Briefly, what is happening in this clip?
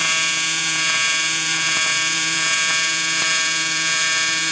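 AC TIG welding arc on aluminum, with the machine's AC frequency turned up high for a tight arc.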